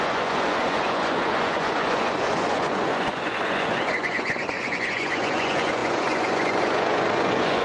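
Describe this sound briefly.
A racing kart's engine runs hard at close range under heavy wind rush, its pitch slowly rising and falling through the lap.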